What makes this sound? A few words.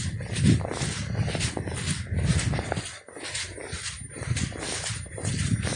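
footsteps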